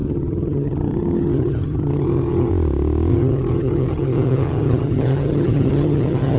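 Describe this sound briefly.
Open-piped dirt bike engine with a big 28 carb, running steadily at low revs while the bike is ridden slowly over a rutted trail.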